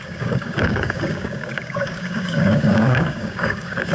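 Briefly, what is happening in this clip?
RS Aero dinghy sailing hard through chop: water rushing along the hull, frequent slaps and knocks of waves on the hull, and wind buffeting the deck-mounted microphone, with a few louder surges.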